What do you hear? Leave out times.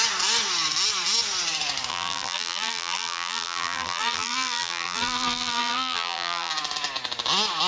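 Taylor 50cc two-stroke engine of a 1/5-scale Kraken Vekkta RC buggy revving up and down again and again as it is driven around a dirt track.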